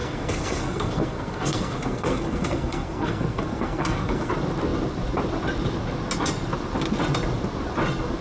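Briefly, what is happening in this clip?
Work train rolling along old jointed track: a steady rumble with irregular sharp clicks as the wheels pass over rail joints.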